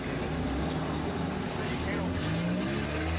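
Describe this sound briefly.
Street traffic noise with voices in the background.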